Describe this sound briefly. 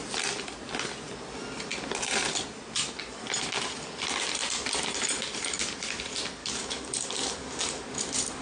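Plastic packaging bags crinkling and rustling as they are pulled open and handled, with irregular light clicks and clinks of metal tray parts.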